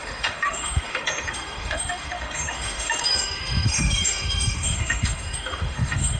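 Wind chimes ringing, many high metallic notes struck at uneven moments and overlapping as they fade. A low rumble joins them about halfway through.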